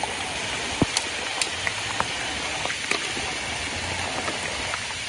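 Rain falling: a steady hiss with scattered sharp ticks through it.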